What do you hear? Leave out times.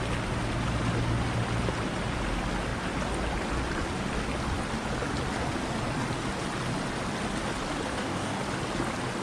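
A shallow river running over rock ledges and small cascades: a steady rush of flowing water.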